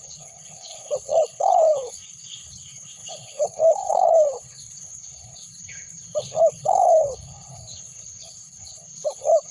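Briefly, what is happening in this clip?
Spotted dove cooing.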